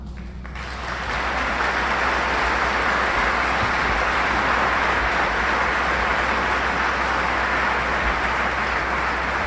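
Audience applauding. It starts about half a second in, swells over the next second and then holds steady.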